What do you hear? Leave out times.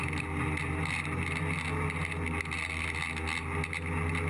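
Tricopter's three electric motors and propellers buzzing steadily as it flies, heard from its onboard camera.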